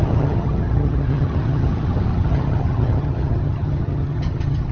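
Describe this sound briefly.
City street traffic.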